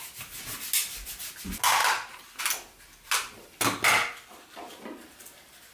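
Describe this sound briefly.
Cardboard toilet-paper rolls being squashed and fitted together by hand: rubbing and crinkling with a few sharp knocks on the table.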